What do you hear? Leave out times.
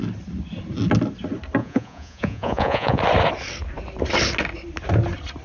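Small objects being handled on a wooden tabletop: an irregular series of light knocks and clicks, with short rustles now and then.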